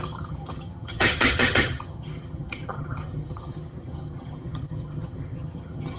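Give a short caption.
Fingers mixing curry-soaked rice on a steel plate: soft wet squishing and light scraping.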